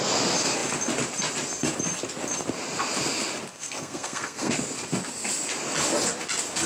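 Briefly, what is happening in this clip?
A dog moving about on a bed close to the phone: faint, irregular sniffing and shuffling sounds.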